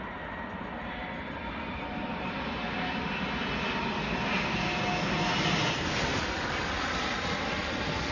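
Airbus A380 jet airliner on landing approach, its four engines running with a whine, growing steadily louder as it nears.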